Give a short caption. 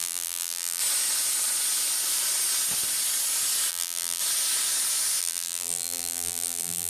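Stel P80 inverter plasma cutter cutting 5 mm iron at 70 A: a loud, steady hiss of the plasma arc and compressed-air jet.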